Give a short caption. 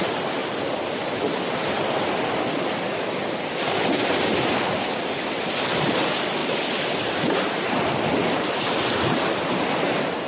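Sea surf.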